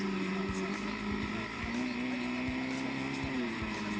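Yamaha Raptor 660 ATV's single-cylinder four-stroke engine running hard at speed, its pitch dipping briefly twice, about one and a half and three and a half seconds in, as the revs ease and build again.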